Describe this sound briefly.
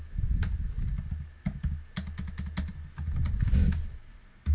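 Typing on a computer keyboard: quiet, irregular key clicks.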